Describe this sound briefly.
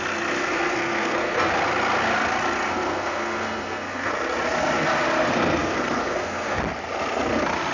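Reciprocating saw with a wood-cutting blade sawing through a car's sheet-metal roof.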